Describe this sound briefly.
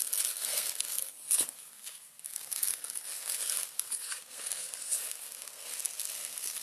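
Clear plastic bag crinkling and rustling as a metal socket wrench handle is unwrapped from it.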